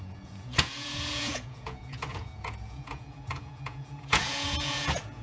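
Cordless drill/driver run in two short bursts about three seconds apart, each starting with a sharp click and a steady whine that winds down as the trigger is released, driving at the screws holding a scanner's stepper motor.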